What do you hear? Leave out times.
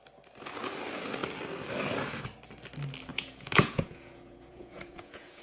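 Box cutter slitting the packing tape along a cardboard box's seam.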